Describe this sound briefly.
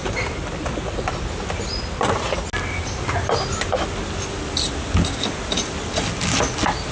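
Kitchen knife cutting peeled pineapple on a wooden cutting board: irregular sharp knocks as the blade goes through the fruit and taps the board, sometimes several in quick succession.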